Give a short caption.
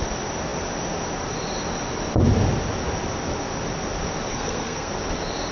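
Distant aerial firework shell going off.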